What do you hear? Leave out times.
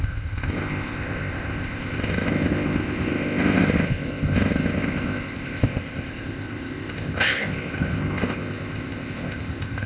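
Single-cylinder quad bike engines running at low speed, the engine note rising and falling as the throttle is worked through rough ground. A few sharp knocks and clatter from the machine jolting over bumps.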